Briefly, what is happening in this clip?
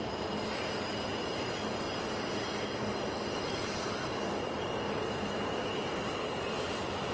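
Canadian Pacific double-stack intermodal freight train rolling steadily around a curve. Its wheels squeal in thin, high tones that drift in pitch and come and go over the continuous rumble of the passing cars.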